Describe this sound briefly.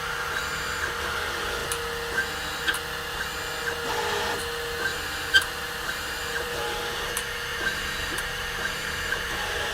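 Anycubic i3 Mega 3D printer running a BLTouch automatic bed-levelling routine, faint.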